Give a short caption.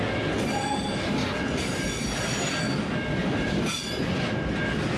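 Loaded container flatcars of a freight train rolling past close by: a steady rumble of steel wheels on rail.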